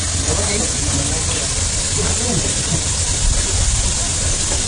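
Steady background hiss with a low rumble underneath and faint, distant voices.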